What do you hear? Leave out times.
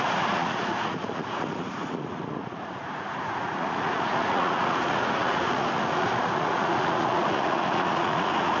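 Airbus A330-941's Rolls-Royce Trent 7000 turbofans running at taxi power.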